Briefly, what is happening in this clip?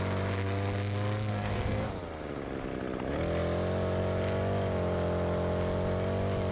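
String trimmer running at high speed while edging along a concrete sidewalk.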